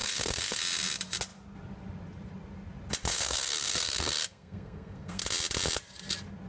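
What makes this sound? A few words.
welder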